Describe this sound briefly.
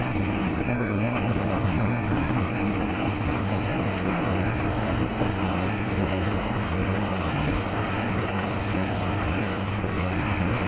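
Sonalika tractor's diesel engine driving a tractor-mounted mini combine harvester as it cuts and threshes the crop: a loud, steady mechanical din over a deep hum.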